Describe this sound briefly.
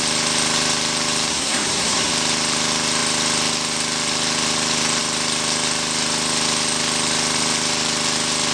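Small engine-driven water pump running steadily at a constant speed, pumping water out of a pond, with its discharge jet gushing out of the outlet hose.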